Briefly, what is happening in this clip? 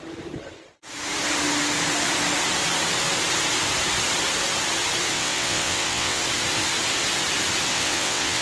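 Heavy rain pouring onto the corrugated metal roof of a covered walkway, a dense, steady hiss.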